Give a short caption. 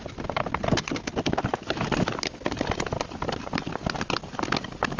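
Hose clamps being tightened with a screwdriver and a flexible metal exhaust pipe and air intake hose being handled: irregular small clicks, taps and rattles.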